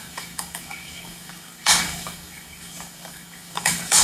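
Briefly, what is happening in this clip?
Light clicks and sharp plastic clacks as the master and remote units of an RJ45 LAN cable tester are handled.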